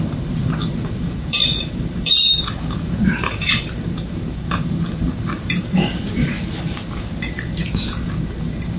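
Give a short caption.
Close-up chewing and mouth sounds of a person eating cheese enchiladas and rice, with small wet clicks throughout.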